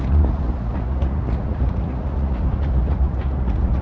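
Steady, low rumbling outdoor city background noise, with faint light ticks about twice a second.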